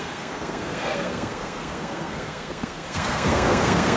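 Small waves breaking and washing on a shingle beach, with wind on the microphone; the sound gets suddenly louder about three seconds in.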